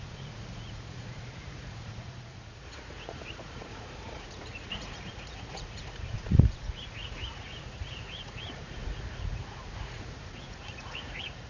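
Birds chirping in the background: many short, high calls repeated irregularly from about two and a half seconds in. A single loud low thump comes just past the middle.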